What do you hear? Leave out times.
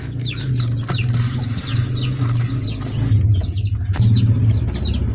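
Many small cage birds chirping without pause in quick, short, falling calls, over the rustle and knocks of bird seed being scooped from a plastic bucket and fed out.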